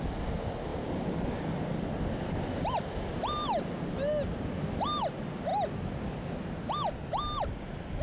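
Metal detector in pinpoint mode sounding over a buried target: from about two and a half seconds in, a string of short tones, each rising and falling in pitch as the coil passes over the spot. Behind them is a steady hiss of surf and wind.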